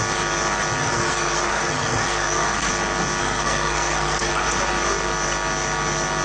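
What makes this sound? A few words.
electrical hum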